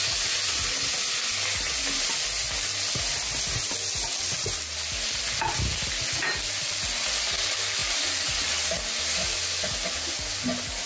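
Chopped red onions sizzling in hot oil in a frying pan, stirred with a spatula. There are two sharp knocks just past halfway.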